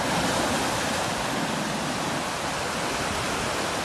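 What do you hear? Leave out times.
Ocean surf washing over a rocky shoreline: a steady rush of water.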